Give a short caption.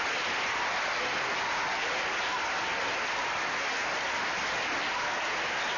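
Theatre audience applauding, a dense, steady wash of clapping.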